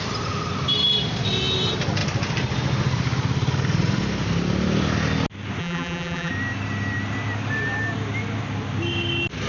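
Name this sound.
road traffic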